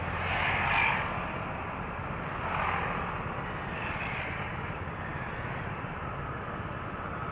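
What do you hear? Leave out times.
Street traffic at an intersection, heard from a stopped scooter: a few vehicles pass by.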